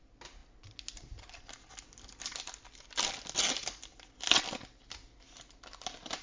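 Foil wrapper of a Donruss football trading-card pack crinkling as it is handled and torn open, a string of short crackles, loudest a little past the middle.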